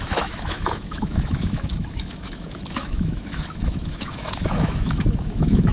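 Shallow pond water sloshing and splashing irregularly as live fish are scooped and handled in a drawn-in fishing net, with small splashes and patters from fish and hands.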